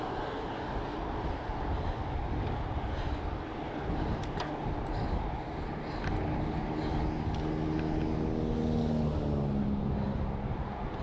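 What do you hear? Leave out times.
Wind buffeting a bicycle's handlebar camera, with tyre hiss and motor traffic passing on the road alongside.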